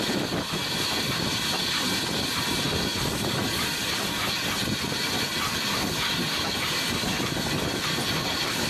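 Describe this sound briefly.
Small industrial saddle tank steam locomotive running along the line, heard from close up on its own running board: a steady hiss of steam over the rumble and clatter of the engine and its wheels on the rails.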